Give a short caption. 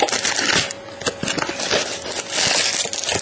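Foil wrapper of a trading-card pack crinkling as it is torn open and handled, in crackly spurts.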